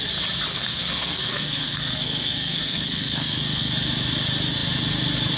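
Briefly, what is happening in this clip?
Steady high-pitched insect chorus in the forest, with a few soft clicks.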